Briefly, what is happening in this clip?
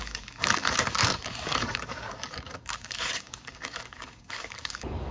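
Plastic snack packaging being handled: a Chips Ahoy cookie pack and fun-size Butterfinger wrappers crinkling and rustling.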